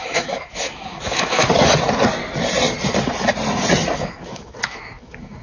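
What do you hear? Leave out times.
Paper and cardboard rustling and crinkling as takeout boxes are opened and their paper liners lifted, with a few sharp clicks of the box flaps.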